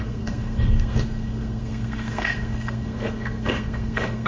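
A person biting into and chewing a fried chicken sandwich: a dull thump about a second in, then chewing with small scattered crunches.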